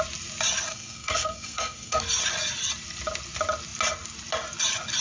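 Pounded garlic and black pepper sizzling in oil in a stainless steel pot while a metal spoon stirs them. The spoon clinks and scrapes against the pot a handful of times over the steady sizzle.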